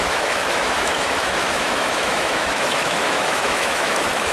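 A fast-flowing river rushing past with a steady, even sound of moving water.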